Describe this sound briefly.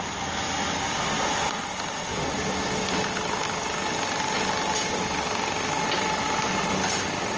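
Trumpf TruLaser Tube 5000 CNC tube laser cutter running: a steady mechanical hum and hiss.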